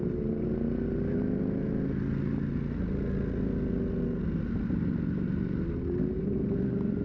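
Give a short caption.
Ducati Panigale V4 superbike with a Termignoni exhaust on the move, its V4 engine note climbing and dropping again several times as the bike accelerates and eases off, with a steady low rumble underneath.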